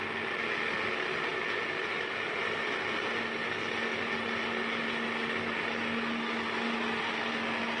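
Electric countertop blender running steadily at one speed, its motor humming evenly, as it blends milk, water and ice cubes into lassi.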